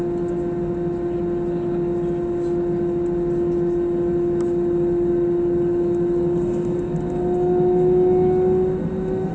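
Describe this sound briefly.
Airbus A320 jet engines heard from inside the cabin while taxiing.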